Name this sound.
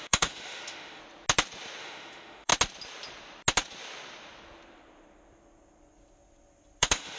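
rifle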